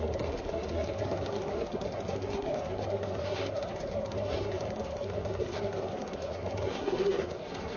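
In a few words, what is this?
drill press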